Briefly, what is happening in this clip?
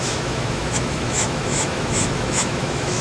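Pencil sketching on a small paper card.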